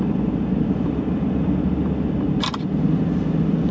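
Steady low rumble of a car's engine and road noise heard inside the taxi's cabin, with one brief click about two-thirds of the way through.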